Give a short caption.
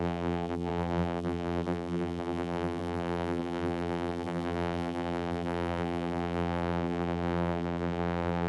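Diesel multiple units at a station platform: a green GWR unit pulls slowly past on the adjacent line while Class 158 unit 158959 stands with its engines running. The engine and rail noise is steady throughout.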